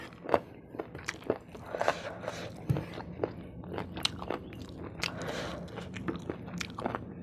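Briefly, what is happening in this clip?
Close-miked chewing and crunching of food, with many sharp crackly crunches and wet mouth sounds.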